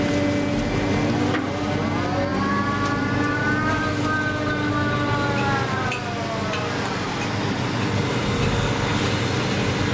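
Engine and hydraulics of the grab-carrying machine running steadily, heard from inside the operator's cab. From about one and a half seconds in, a whine rises in pitch, then falls away again a few seconds later as the machine works the clamshell grab.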